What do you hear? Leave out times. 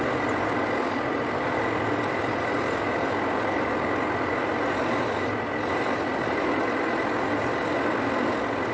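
Metal lathe running steadily, with a constant high-pitched whine over the machine's noise, while a tool cuts grooves and a profile into the spinning metal workpiece.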